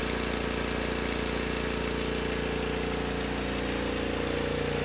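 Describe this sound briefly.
Tanabe H-74 reciprocating marine air compressor running steadily under test, a loud, even mechanical hum.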